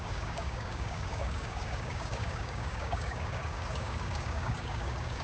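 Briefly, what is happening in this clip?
Shallow stony creek flowing, a steady rush of water with a low rumble underneath.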